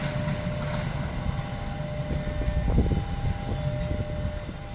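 Passenger train receding along the track, its low rumble slowly fading, with a faint steady tone held over it.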